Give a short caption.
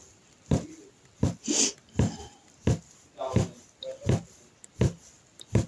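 Punch needle (magic needle) punching yarn through fabric stretched taut on an embroidery frame.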